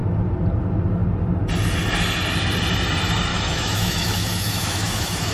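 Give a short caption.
Anhydrous ammonia hissing as it vents from the hose valve and coupling, bleeding the line off to unhook the nurse tank.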